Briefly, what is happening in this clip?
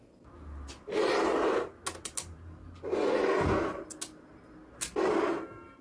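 Small magnetic balls clicking and snapping sharply as blocks of them are joined together.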